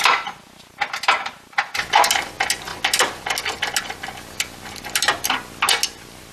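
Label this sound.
ratchet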